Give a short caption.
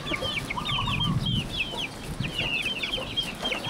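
Chickens calling.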